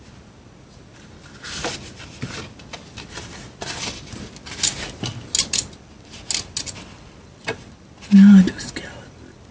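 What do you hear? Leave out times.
Decorative-edge craft scissors cutting the edge of a paper cover: runs of short crisp snips and paper rustling, with brief pauses between cuts.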